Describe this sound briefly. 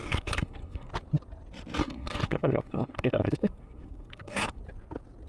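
Irregular scrapes, clicks and knocks of a corded drill, screws and a wooden bench board being handled, with no drill motor running.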